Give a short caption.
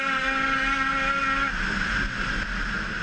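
Ski-Doo snowmobile engines idling on a race start line.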